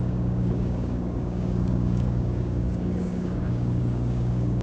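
Low, steady drone of a ship's engine, running at a constant pitch. Part of the drone cuts off with a faint click just before the end.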